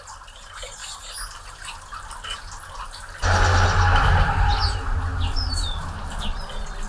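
Anna's hummingbirds giving short, high, squeaky chirps and chips at a nectar feeder, the calls growing busier in the second half. About halfway through, a loud low hum comes in suddenly and runs under the calls.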